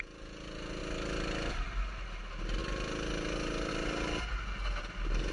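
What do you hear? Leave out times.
Go-kart engine heard from the driver's seat while lapping a track: the revs climb on the straights and fall off again and again as the throttle is lifted, with a few sudden drops.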